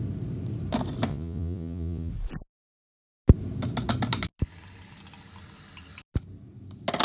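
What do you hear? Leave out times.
Water running from a tap into an electric kettle, in short clips that cut off abruptly, with a few clicks and knocks of the kettle being handled.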